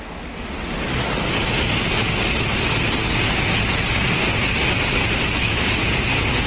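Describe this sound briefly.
Shinkansen bullet train passing through the station at speed.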